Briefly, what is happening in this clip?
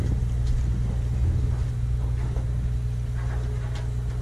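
A fishing boat's engine drones low and steady.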